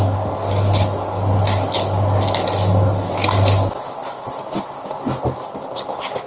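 Soft, sticky bread dough being kneaded by hand as a block of butter is worked into it: faint wet squishing and tearing crackles. A low pulsing hum runs behind it and cuts off sharply about halfway through, leaving only a few faint ticks.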